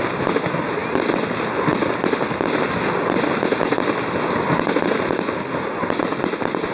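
Fireworks going off: sharp, irregular pops, about two or three a second, over a steady hiss.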